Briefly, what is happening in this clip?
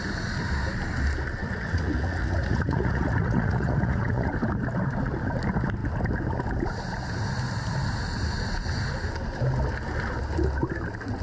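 Underwater sound through an action camera's housing.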